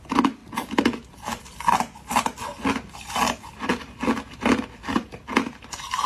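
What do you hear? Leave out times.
Close-up crunching of thin clear ice being bitten and chewed.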